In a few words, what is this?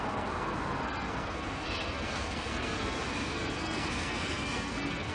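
train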